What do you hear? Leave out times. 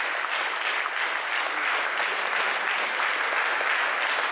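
Audience applauding, the clapping building steadily louder and denser throughout.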